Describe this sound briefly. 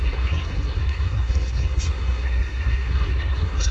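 Small birds chirping.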